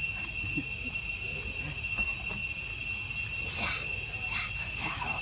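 Steady high-pitched insect drone, with a few faint short chirps about four to five seconds in.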